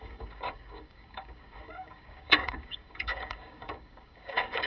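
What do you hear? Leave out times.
Small racing sailboat under way: low rumble and rushing noise of wind and water, broken by scattered clicks and knocks from gear on deck.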